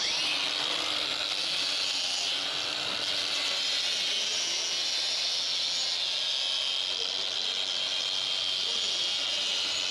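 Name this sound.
grinder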